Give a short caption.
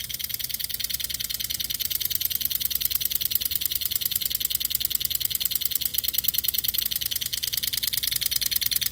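Small DPDT electromechanical relays on a breadboard clicking rapidly and evenly, switched by a 10 Hz clock in an accelerated wear test of their contacts.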